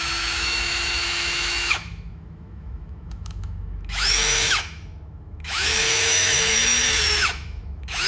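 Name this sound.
cordless drill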